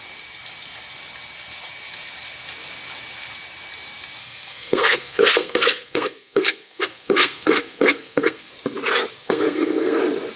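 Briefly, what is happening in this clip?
Deep-frying oil with a faint steady sizzle, and a metal spoon scraping olliebollen batter around a plastic mixing bowl.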